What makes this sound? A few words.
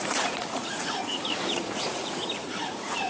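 bird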